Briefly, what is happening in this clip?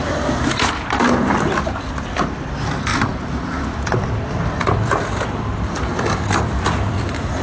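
Skateboard rolling on rough asphalt.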